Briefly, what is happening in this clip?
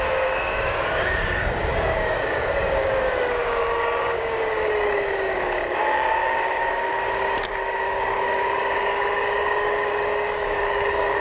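Losi TLR 22T electric RC stadium truck's motor and drivetrain whining as it drives, over a hiss of tyres on asphalt. The pitch rises and falls with speed.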